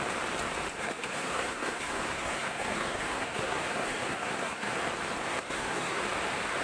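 Heavy rain falling steadily, mixed with muddy floodwater rushing across a dirt road: an even, unbroken hiss.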